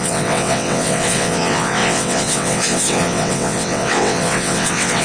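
Wooden spatula stirring string beans in coconut milk in a metal wok, with two sharp knocks of the spatula against the pan about three and four seconds in, over a steady low hum.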